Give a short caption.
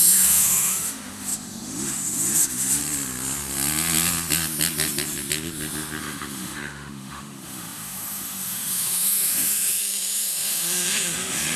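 Motocross bikes riding a dirt track, their engines revving up and falling back again and again as the riders open and close the throttle through the jumps and climbs.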